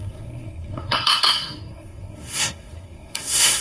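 Three quick, sharp ceramic clinks about a second in, with a short ring: a small mortar being tapped, likely with its pestle, to knock powdered saffron into the pan.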